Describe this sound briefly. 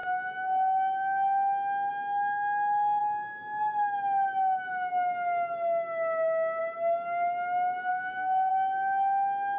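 GE 4EA12B10 police siren wailing.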